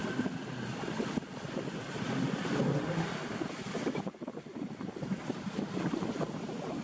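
Small boat under way on a Mercury outboard motor, running steadily, with wind buffeting the microphone and water rushing past the hull.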